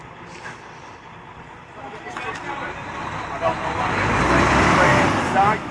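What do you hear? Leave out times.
A heavy tipper lorry's diesel engine running as it drives off.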